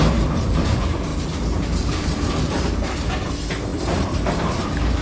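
Aerosol can of WD-40 spraying onto a pinsetter front roller bearing housing, a steady hiss over a low background rumble and hum.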